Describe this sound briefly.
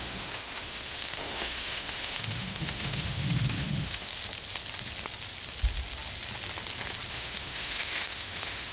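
Diced onions and frozen ground-beef slider patties sizzling steadily on a hot Blackstone flat-top griddle, with a few low knocks along the way.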